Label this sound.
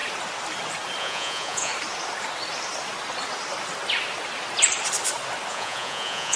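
stream and birds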